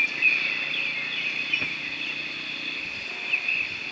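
Steady, high-pitched insect chorus with a few short chirps on top, over a low background rumble.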